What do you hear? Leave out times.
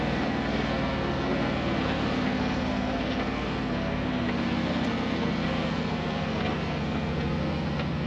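Mercedes G-Class engine running at a steady low speed as the vehicle crawls along a grassy off-road track, over a steady rushing noise.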